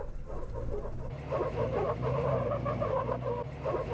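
Off-road vehicle engines running slowly under load. About one and a half seconds in, a rough, wavering squeal starts and stays on top of them.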